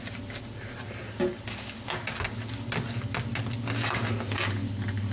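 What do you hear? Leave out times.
Small plastic Lego parts clicking and clacking irregularly as the model garbage truck's cart tipper arm is worked by hand, over a steady low hum.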